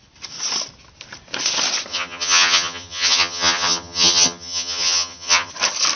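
Sheets of coloured paper rustling and crinkling as they are handled and sorted through, in irregular bursts with short pauses.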